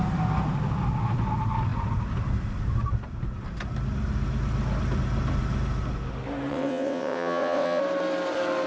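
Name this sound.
car engine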